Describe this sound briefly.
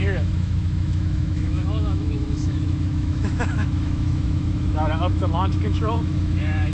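Car engine idling steadily close by.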